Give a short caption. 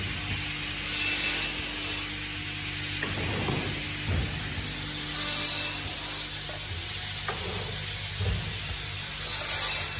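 Salvamac Salvapush 2000 optimising cross-cut saw running an automatic cutting cycle. Its motors hum steadily while the pusher drives the timber through.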